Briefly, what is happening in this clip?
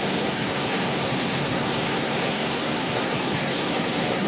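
Steady rushing of several small waterfalls pouring into a rock pool.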